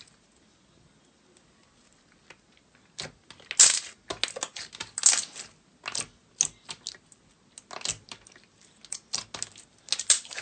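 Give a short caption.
Slime squished and pressed by hand: an irregular run of sticky pops, clicks and crackles in clusters.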